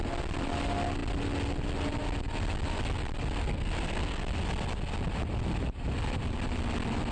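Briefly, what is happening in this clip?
Cabin sound of a Roush 427R Mustang's supercharged 4.6-litre V8 under load on track, mixed with heavy road and wind noise at a very loud, near-saturated level.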